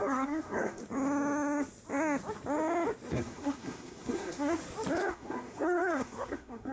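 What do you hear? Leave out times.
A litter of Tamaskan puppies whimpering and squeaking as they jostle to get at their mother's teats to nurse, many short high-pitched whines overlapping without a break.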